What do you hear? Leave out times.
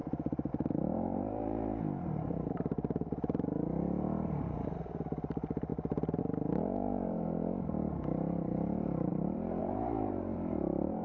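Enduro motorcycle engine revving up and down as it is ridden over rough ground.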